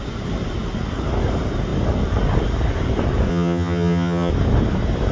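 Boeing 777-300ER's GE90-115B turbofans running on the runway, a steady low rumble, with wind buffeting the microphone.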